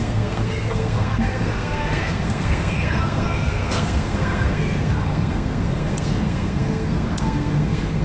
McDonalds Colomiers Pyrénées 2 allées des Pyrénées 31770 Colomiers, France - Commande chez Mcdo
4 amies qui font leur pause à Mcdo. Le bruit des friteuses, des machines. Un livreur arrive. Le bip du sans contact, du ticket qui édite. Le zip du sac à main. Le froissement des tickets. Les employés mac do, les clients. Une folle envie d'aller aux toilettes.